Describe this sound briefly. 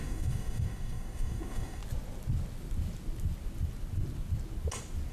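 Metal massage scraper being stroked over the skin of a back, heard as an irregular series of soft low thuds with a faint scratchy rubbing.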